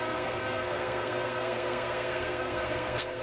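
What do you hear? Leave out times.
Steady fan whir from a soldering/rework station, carrying a hum of several steady tones.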